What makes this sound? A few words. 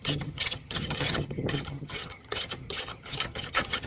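ratchet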